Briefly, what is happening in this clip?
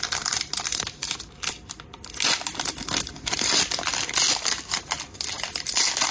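A foil baseball-card pack wrapper being torn open and peeled by hand.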